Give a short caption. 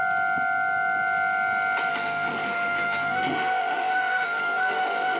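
Railway level-crossing alarm sounding one unbroken, steady tone, louder than usual and sounding like a Meitetsu station-yard crossing rather than its normal alarm.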